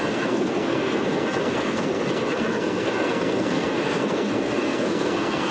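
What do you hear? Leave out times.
Intermodal freight train of double-stack container and trailer cars rolling steadily past: continuous wheel-and-rail rumble with clickety-clack over the rail joints.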